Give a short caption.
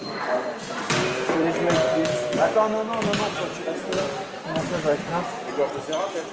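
Basketballs bouncing on a gym floor during warm-up: many irregular, overlapping knocks throughout, with people talking in the background.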